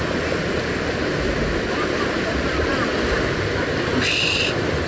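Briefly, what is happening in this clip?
Steady rushing outdoor noise of river water and wind buffeting the microphone.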